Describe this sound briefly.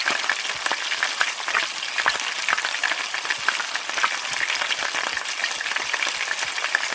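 Hot oil frying hard in a wok, with dense crackling and popping.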